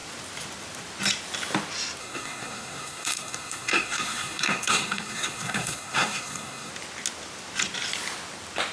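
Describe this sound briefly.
Small sharp screwdriver prising RAM chips off a ZX Spectrum circuit board.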